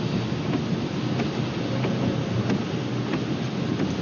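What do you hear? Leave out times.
Inside a car cabin on a rain-soaked highway: a steady low rumble of tyres and engine, with scattered irregular taps of raindrops on the windshield and roof.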